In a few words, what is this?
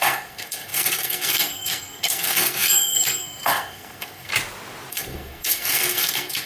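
mechanical calculator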